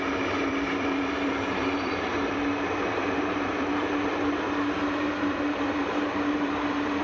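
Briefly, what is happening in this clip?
Boeing 747-400 jet engines running on the stand: a steady rushing noise with whining tones.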